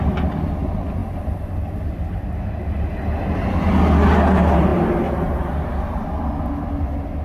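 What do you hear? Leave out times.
Cars and trucks driving past one after another on a snow-covered road, the sound of engine and tyres on snow swelling and fading with each pass.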